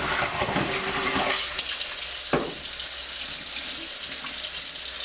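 Bathtub faucet running steadily into the tub, with a single sharp knock about two and a half seconds in.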